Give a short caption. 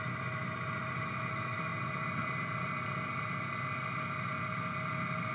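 The universal AC/DC motor of a 1970s Hoover Constellation vacuum cleaner, run from a 9-volt battery.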